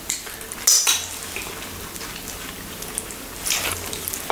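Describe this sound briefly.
Loud, close-up wet eating sounds of a ripe Jamaican mango being bitten and sucked off its skin and seed: irregular sharp mouth smacks and juicy slurps, a few much louder than the rest.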